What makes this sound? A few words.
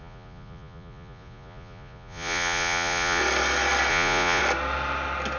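wood lathe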